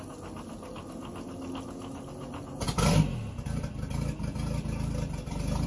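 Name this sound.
boat engine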